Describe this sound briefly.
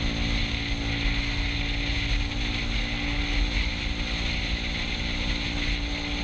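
Yamaha Cygnus scooter's 125 cc single-cylinder four-stroke engine running steadily at cruising speed, with steady wind and road noise over the microphone.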